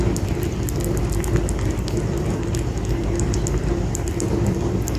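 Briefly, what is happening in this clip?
Rabbit chewing soft banana close up.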